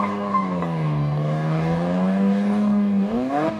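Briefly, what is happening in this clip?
BMW straight-six car engine revving hard under load, its pitch climbing and falling repeatedly, with a few sharp drops and climbs as the throttle is lifted and reapplied.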